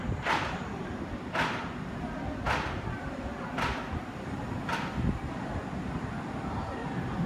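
B&M wing coaster station: five short, sharp hissing bursts about a second apart over a steady background rumble, then the train starting to roll out of the station.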